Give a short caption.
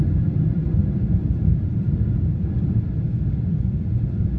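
Airliner cabin noise during the landing roll-out: a steady low rumble from the engines and wheels on the runway, slowly getting quieter as the plane slows.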